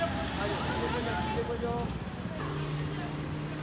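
Roadside street sound: people's voices in the background over a low traffic rumble, then a car's engine running close by as it passes, a steady low hum from a little past halfway.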